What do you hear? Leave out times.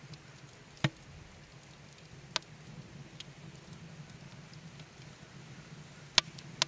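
Wood fire crackling in a cast aluminum chiminea: about ten sharp pops at irregular intervals over a faint steady hiss.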